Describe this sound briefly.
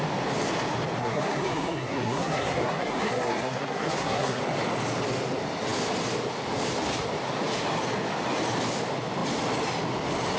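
JR Freight container trains passing through a station at speed, the wheels clacking over the rail joints.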